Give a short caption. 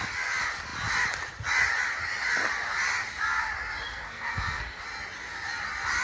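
A flock of crows cawing continuously, many calls overlapping.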